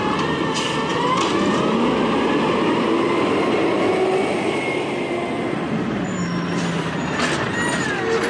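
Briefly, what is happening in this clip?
Peterbilt 320 automated side-loader garbage truck working: the engine runs at raised revs with a whine that rises and falls as the hydraulic arm lifts and dumps a cart, with scattered clanks and knocks of the cart and arm.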